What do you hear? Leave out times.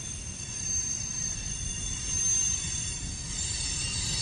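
Empty covered hopper cars of a freight train rolling past, the wheels squealing in several steady high tones over a low rumble of steel wheels on rail.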